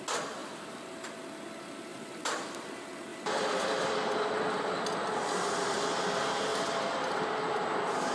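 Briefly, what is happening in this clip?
Hose-making lathe running with a steady hum while it winds rope spirally onto a hose.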